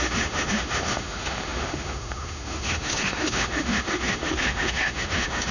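Hand saw cutting through a wooden tree branch, rasping back and forth at about four strokes a second. The strokes break off for a moment about a second in, then start again.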